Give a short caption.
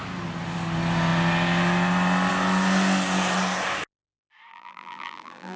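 A small hatchback competition car's engine revving hard as it accelerates up the hill.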